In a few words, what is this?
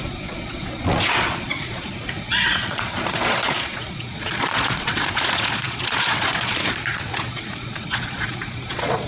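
plastic packaging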